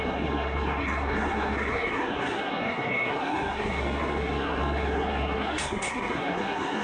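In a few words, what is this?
warning beeper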